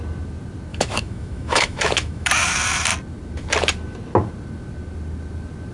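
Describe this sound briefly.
Mechanical Foley for a Leatherman-style metal multi-tool: a string of sharp clicks and snaps.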